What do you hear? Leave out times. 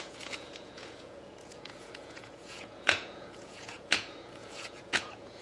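Trading cards being handled on a table, with scattered light clicks and taps.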